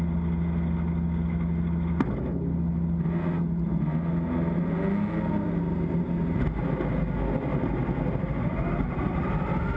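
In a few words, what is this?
car engine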